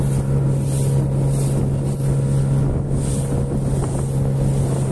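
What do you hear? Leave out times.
Outboard motor pushing an inflatable boat across choppy water, a steady low drone.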